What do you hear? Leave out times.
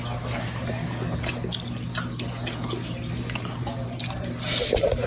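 A person chewing a mouthful of smoked sturgeon.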